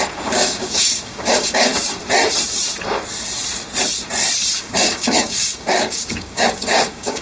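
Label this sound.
pencil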